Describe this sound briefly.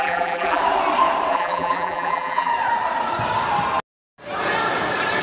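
Futsal game in an indoor sports hall: the ball being kicked and bouncing on the court, with echo, under players' and spectators' shouting voices.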